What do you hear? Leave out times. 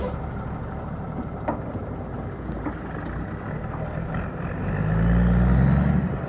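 Loaded diesel dump truck pulling away and accelerating through the gears.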